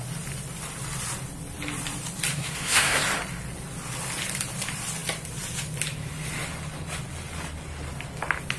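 Soft, powdery dry red dirt sifting and crumbling through hands in a bowl: a soft hissing rustle, with a louder pour of falling dirt about two and a half seconds in and a few small crisp crunches about eight seconds in. A steady low hum lies underneath.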